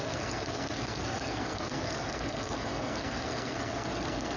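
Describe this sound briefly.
Eggs frying in a nonstick pan: a steady sizzle with small crackles.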